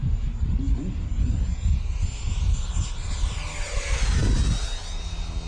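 Electric ducted-fan turbine of a small foam model jet making a fast low pass: a high whine that swells and drops in pitch as it goes by, about three and a half seconds in. Wind rumbles on the microphone underneath.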